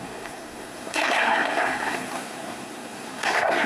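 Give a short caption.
Single-bladed canoe paddle strokes in calm lake water.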